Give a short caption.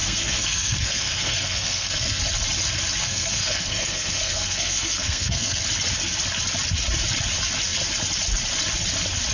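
Steady rushing, water-like noise with irregular low rumbles; no distinct bird calls stand out.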